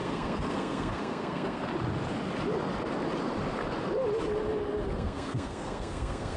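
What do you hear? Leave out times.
Sea waves washing against shoreline rocks, a steady rush of surf.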